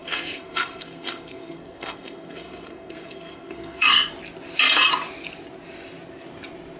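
Metal fork and spoon clinking and scraping against a ceramic plate while eating. A few light clinks come first, then two louder ones a little after the middle, over a faint steady hum.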